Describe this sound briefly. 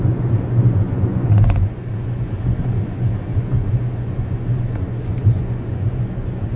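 Car rumbling steadily as it drives, heard from inside, with the low drone of engine and tyres.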